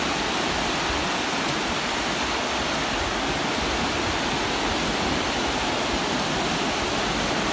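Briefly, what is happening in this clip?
Ocean surf breaking in the shallows: a steady, even rush of white water.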